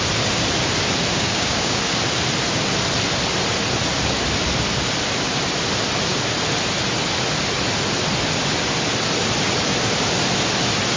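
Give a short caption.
Heavy rain falling steadily, an even hiss that holds at one level throughout.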